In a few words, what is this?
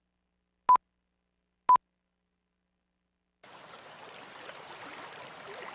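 beep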